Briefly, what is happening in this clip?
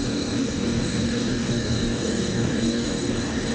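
CNC metal spinning lathe running, its forming roller pressing a spinning metal disc into a cone over a mandrel: a steady machine hum, with a fainter higher tone that slowly rises in pitch as the forming goes on.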